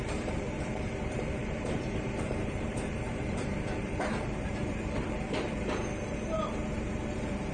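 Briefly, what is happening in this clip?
Diesel construction machinery running steadily.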